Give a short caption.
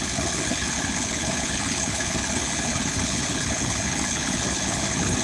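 AD-4 crawler rock drill rig running at work: a loud, steady mechanical din with a high steady whistle.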